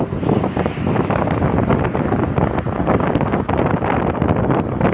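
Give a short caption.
Road noise and wind buffeting the microphone of a moving vehicle on a highway, fluttering unevenly throughout.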